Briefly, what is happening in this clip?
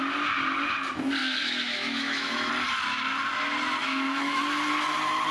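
Vauxhall Omega saloon drifting on concrete: its tyres squeal continuously while the engine is held at steady high revs.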